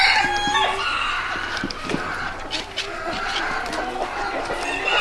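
Chickens clucking and calling, many birds overlapping at once.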